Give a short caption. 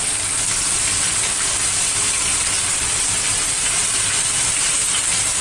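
Hot oil sizzling steadily in a frying pan as flour-coated small fish shallow-fry in it, growing slightly louder as more fish are dropped in.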